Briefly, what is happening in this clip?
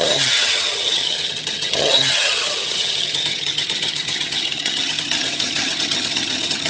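Stihl MS 261 two-stroke chainsaw idling with a few quick throttle blips.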